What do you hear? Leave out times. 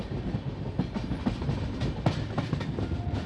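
Passenger train coaches running along the track, heard from an open coach door.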